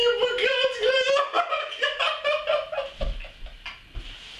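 Young men laughing hard on a sofa: a high, breathless laugh that breaks in rhythmic bursts for about three seconds and then trails off, with a couple of dull thumps near the end.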